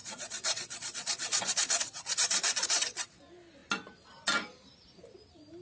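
Hacksaw blade sawing through a small mixer-grinder switch held in pliers, in rapid, even strokes that stop about two and a half seconds in. Two sharp knocks follow about a second later.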